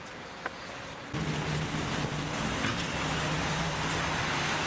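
Steady street traffic noise. About a second in it jumps abruptly louder, with the low hum of a nearby vehicle engine running.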